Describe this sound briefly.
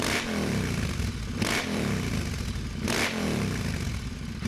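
Triumph Thruxton 1200 parallel-twin engine breathing through a TEC Dueller 2-2 big-bore decat exhaust fitted with its loudest high-flow baffles.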